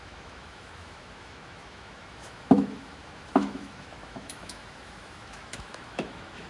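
Two sharp metal clunks about a second apart, each with a short ring, then a few light clicks, from hand tools such as an oil filter wrench knocking on metal parts.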